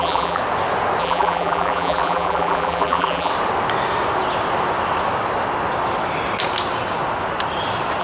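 Steady background noise with faint, scattered bird chirps, and two sharp clicks close together about six and a half seconds in.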